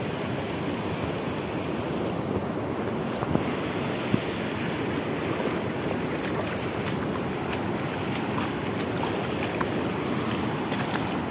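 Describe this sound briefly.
Steady rushing of shallow river water flowing past.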